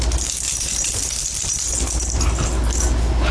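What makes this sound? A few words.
puppet handling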